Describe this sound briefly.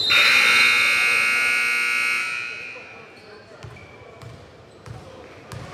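A referee's whistle blast.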